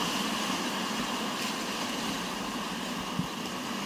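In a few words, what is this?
river rapids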